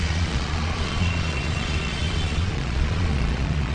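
Twin-engine jet airliner on final approach: a steady rumble and hiss with a faint high engine whine through the middle, mixed with a truck driving past close by.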